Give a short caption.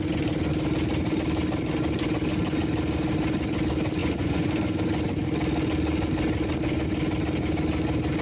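Engine of a motorized outrigger fishing boat running steadily, a loud, even hum that holds one pitch without revving.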